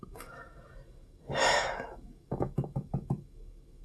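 A man's quiet sigh, one breathy exhale about one and a half seconds in, followed by a quick run of soft clicks.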